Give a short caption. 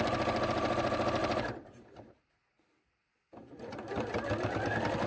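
Electric sewing machine stitching through fabric in three runs with short stops between.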